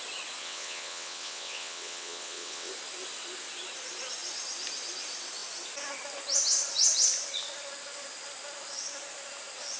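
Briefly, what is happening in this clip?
Insects buzzing and trilling over a steady high hiss. There are short buzzy trills.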